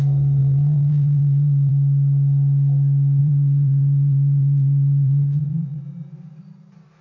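Amplified cello holding a single low drone note, steady and loud, then fading out over the last two seconds with a slight rise in pitch.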